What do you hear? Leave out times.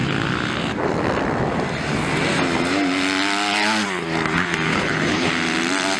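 Motocross bikes racing past on a dirt track, their engines revving up and down repeatedly as riders open and close the throttle through corners, with several bikes audible at once at times.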